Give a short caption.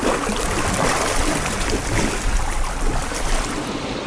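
Sea swell surging and washing against shoreline rocks, with wind buffeting the microphone; the wash swells and falls in several surges.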